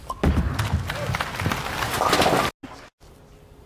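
Bowling ball striking the pins, a thud followed by about two seconds of pins clattering, with crowd shouts near the end; it cuts off suddenly.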